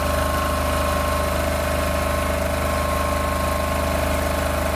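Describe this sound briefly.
Very old 6 kW diesel generator set running just after starting.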